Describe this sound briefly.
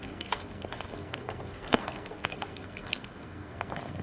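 A person chewing and biting roti dipped in curry gravy: soft wet chewing and lip smacks, broken by a few sharper crunchy bites.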